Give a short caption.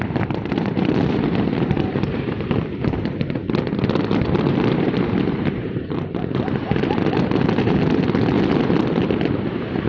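A fireworks display going off continuously: a dense, steady rumble of distant bursts and crackle.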